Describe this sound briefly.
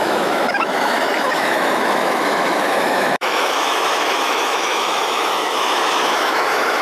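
Gas blowtorch flame hissing steadily as it singes the skin of a plucked whole chicken.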